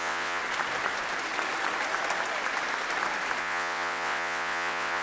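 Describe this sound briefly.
Audience applauding.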